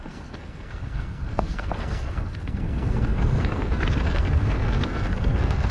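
Wind buffeting the camera microphone over the rumble and rattle of a mountain bike riding a rough, stony trail, with scattered clicks and knocks; it gets louder about two and a half seconds in.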